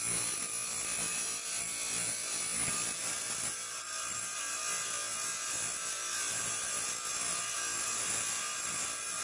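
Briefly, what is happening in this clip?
A metal bar end ground on the wheel of a Craftsman 6-inch bench grinder.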